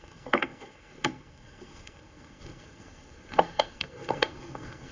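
Light metal clicks and knocks as a parting-tool holder is handled and seated on a lathe's tool post: two single knocks in the first second and a quick cluster of them about four seconds in.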